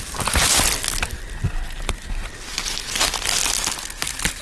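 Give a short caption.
Dry grass and dead stalks rustling and crackling close to the microphone as ostrich fern fiddleheads are picked by hand, with a few sharp snaps as the stems break off.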